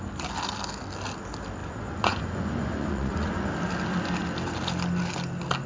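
Cat crunching dry kibble with its head inside a cut-down plastic bottle, with irregular crunching and plastic clicking. A sharp knock of the bottle comes about two seconds in and another near the end.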